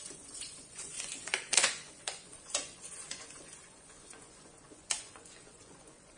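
Ketchup squeezed from a plastic squeeze bottle into an aluminium pot, then a spoon stirring the sauce against the pot, giving a string of sharp clicks and knocks, the loudest a little under two seconds in.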